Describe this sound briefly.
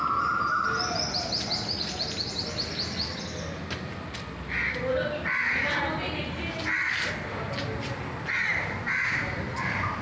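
Birds calling.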